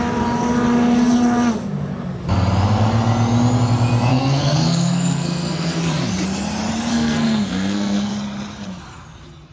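Diesel pickup engines at a dirt drag strip. First an engine is held at steady high revs, then after a break a truck launches and accelerates away. Its note climbs and drops several times under a high rising whine, and it fades as the truck runs off down the track.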